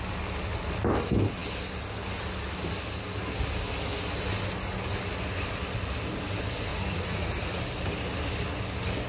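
Chicken mince and vegetables sizzling in a non-stick frying pan as they are stirred with a spatula, with one sharp knock about half a second in.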